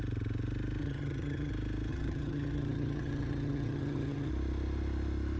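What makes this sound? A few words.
motorcycle engine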